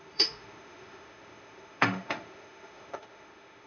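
A glass jar clinks once, sharp and ringing, then kitchen things are set down and handled: a loud knock about halfway through, a second knock right after it, and a light tap near the end.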